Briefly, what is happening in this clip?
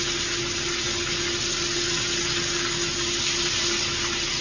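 Large fish pieces frying in hot oil in a wok, a steady sizzle.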